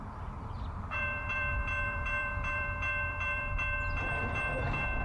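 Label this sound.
crossing bell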